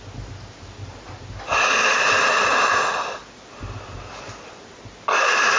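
Two long, loud breaths drawn through a full-face gas mask's filter, each lasting well over a second, with a hollow, resonant hiss. The first starts about one and a half seconds in; the second starts near the end and carries on.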